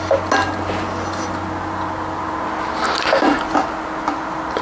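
Plastic FPV goggles set down on the glass platform of a kitchen scale: a couple of sharp knocks about half a second in, then a louder cluster of knocks and clinks against the glass nearly three and a half seconds in.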